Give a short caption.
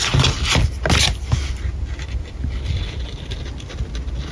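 Paper card being handled and pressed onto a paper journal page.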